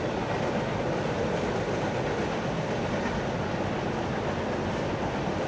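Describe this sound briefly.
Double-stack intermodal freight train's well cars rolling past at steady speed: continuous rumble and clatter of steel wheels over the rails.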